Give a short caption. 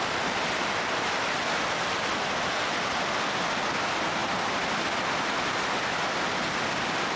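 Loud, steady rush of river water pouring through an open dam gate into a churning outflow among broken ice floes, during release of ice downstream.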